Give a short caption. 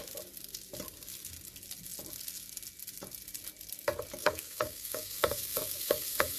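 Sfenj dough deep-frying in hot oil in a nonstick pan, a steady high sizzle.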